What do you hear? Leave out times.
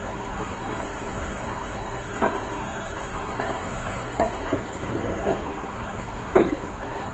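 A steel slotted skimmer clinking and scraping now and then against a frying pan as pieces are turned and lifted out of hot oil, over a faint steady hiss of frying.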